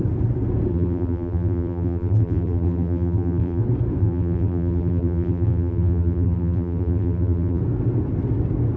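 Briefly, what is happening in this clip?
Car driving along a road, heard from inside the cabin: a steady low rumble of road and engine noise.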